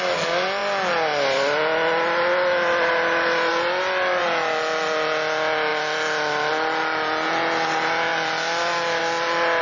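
Mud-racing vehicle's engine revving up and down a few times, then held at high, steady revs.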